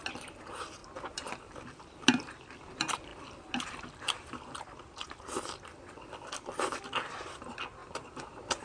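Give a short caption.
Close-up eating sounds of two people wolfing down rice vermicelli and roast pork: biting, chewing and crunching, with frequent short clicks and clatters.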